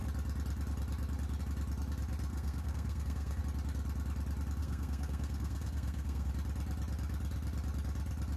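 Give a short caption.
A 2013 Victory Judge's 106-cubic-inch V-twin, fitted with a Graffeo Powerhouse exhaust and Lloyd'z 505 cams, idling steadily with a deep, even exhaust pulse.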